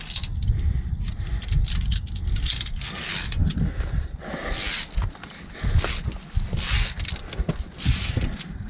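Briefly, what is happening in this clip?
Metal climbing gear clinking and jangling in irregular bursts, as carabiners and via ferrata lanyard hardware knock together, over a low rumble.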